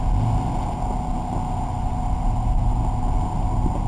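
Off-road SUV's engine running unevenly under load as it tries to climb a steep rocky wash and fails to get up: its tyres have little to grip on the loose dirt.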